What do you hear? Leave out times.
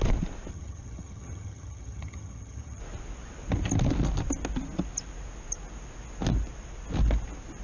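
Small birds landing and moving on the rim of a wicker basket feeder, knocking and scraping the basket.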